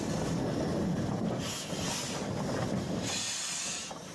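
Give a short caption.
Steam locomotives at work. First, a Class 7F 2-8-0 rolls slowly by with a low rumble.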